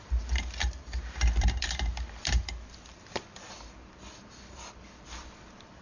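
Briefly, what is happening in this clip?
Clicking and clattering of capped gel crayon sticks being put into and picked out of a cup of art supplies.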